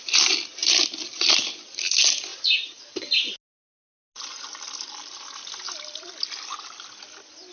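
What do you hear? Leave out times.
Fresh banana leaves rustling and crinkling in irregular bursts as hands press them down into an aluminium saucepan.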